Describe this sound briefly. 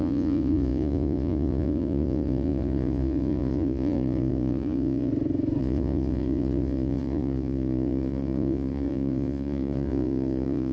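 Yamaha Raptor 700 ATV's single-cylinder four-stroke engine running steadily while the quad is ridden along a dirt track, its pitch mostly level with small rises and dips.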